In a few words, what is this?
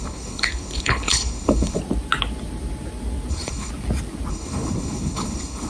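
dog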